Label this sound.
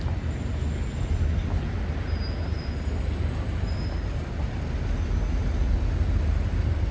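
traffic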